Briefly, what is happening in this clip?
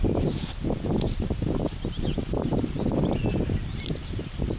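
Wind buffeting the microphone in uneven low gusts, with a few faint high bird chirps.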